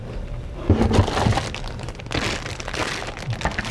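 Clear plastic bag of kit parts crinkling and crackling as it is picked up and set down, with the plastic parts inside knocking lightly.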